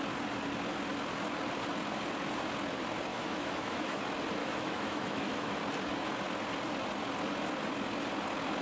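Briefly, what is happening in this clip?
Thin chip slices deep-frying in a wok of oil.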